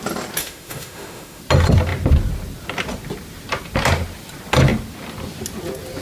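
A man walking with a cane makes a few scattered knocks and clicks, then a wooden door is handled and pulled open. The loudest knocks come about one and a half seconds in and again about four and a half seconds in.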